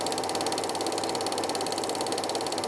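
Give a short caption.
Film projector running: a steady mechanical whirr and clatter that does not change.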